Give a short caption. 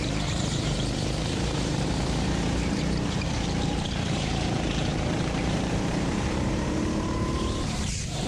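A 9 hp go-kart engine at race pace, heard on board. Its pitch rises and falls as the kart accelerates and backs off.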